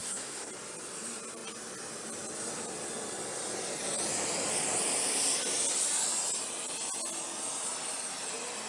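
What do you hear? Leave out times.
A click.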